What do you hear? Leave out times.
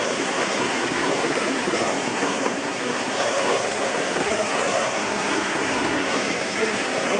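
Lux Intelligence canister vacuum cleaner running steadily at full suction.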